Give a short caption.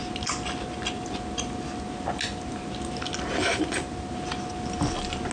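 Close-up eating sounds: chewing mouthfuls of curry rice, with a wooden spoon and wooden chopsticks clicking and scraping against a glass bowl and a glass jar many times. A steady faint hum runs underneath.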